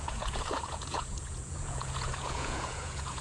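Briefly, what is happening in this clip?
Footsteps crunching on a pebble beach.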